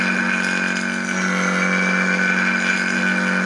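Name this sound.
vacuum pump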